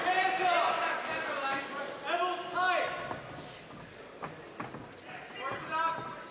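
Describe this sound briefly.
Shouting from cornermen and spectators in a large hall, in several bursts, with a few sharp thuds of strikes landing.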